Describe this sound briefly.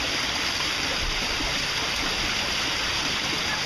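Steady rushing of a mountain stream, an even hiss.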